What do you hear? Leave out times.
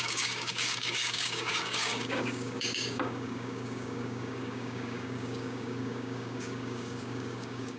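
A silicone basting brush rubs over a foil-lined baking pan, crinkling the foil.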